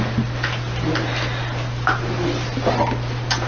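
Scattered light clicks and faint rustles from handling a small jewelry gift box and ring, irregular and about one every half second to second, over a steady low electrical hum.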